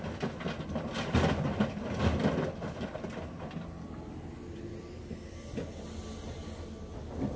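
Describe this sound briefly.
John Deere 350G excavator's diesel engine running under load as it digs rock and gravel.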